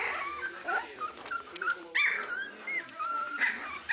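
Three-week-old border collie puppies whining and squealing: a string of short high-pitched calls, with a louder rising-and-falling squeal about two seconds in.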